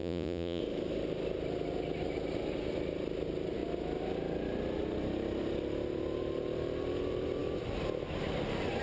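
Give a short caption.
Onboard sound of a go-kart's engine, its pitch rising as it accelerates and dropping as it lifts for the corners, over and over.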